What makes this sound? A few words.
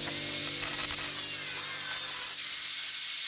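angle grinder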